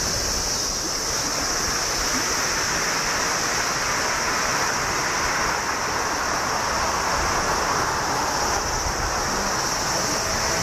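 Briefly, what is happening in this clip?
Jet engines of an All Nippon Airways Boeing 787-9 (Rolls-Royce Trent 1000s) on final approach to land.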